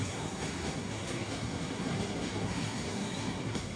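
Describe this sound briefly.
Intermodal container wagons of a freight train rolling past, a steady rumble of wheels on rail with high-pitched wheel squeal coming and going.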